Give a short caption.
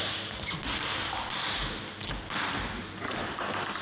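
Table tennis ball bouncing.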